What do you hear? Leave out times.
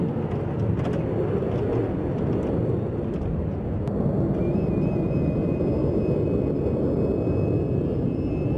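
F-16 jet engine running on the ground.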